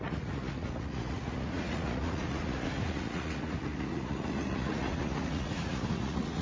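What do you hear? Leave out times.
Union Pacific military train's loaded flatcars rolling past close by: a steady, loud rumble of steel wheels on rail with a running clickety-clack of wheels over rail joints.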